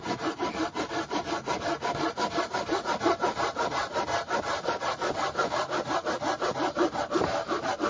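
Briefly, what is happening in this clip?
Folding hand saw cutting through a wooden pole in quick, regular back-and-forth strokes.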